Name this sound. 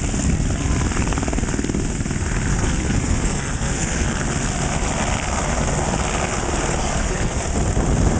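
helicopter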